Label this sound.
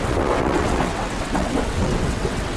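thunderstorm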